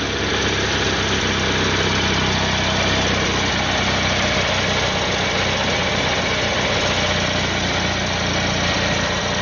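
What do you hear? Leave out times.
Kohler Magnum 18 hp two-cylinder vertical-shaft engine on a riding mower, running steadily.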